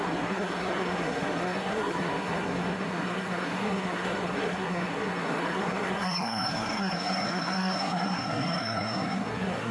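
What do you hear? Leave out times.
Roll-to-roll heat transfer printing machine running: a steady mechanical hum and whir from its motors and fans.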